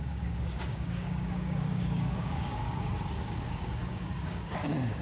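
Steady low rumble of background traffic, with a few faint clicks of a metal keychain being handled. A brief, louder swishing noise comes near the end.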